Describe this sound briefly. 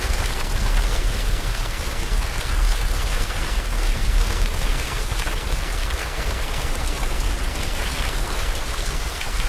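Steady rushing water with a strong deep rumble underneath, even and unbroken throughout.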